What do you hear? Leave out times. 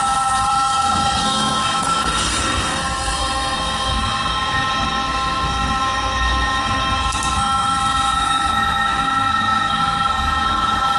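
Electric auxiliary cooling fans of a Mercedes W140 S600, switched on by a diagnostic climate-control test, running with a steady hum and a few steady high tones.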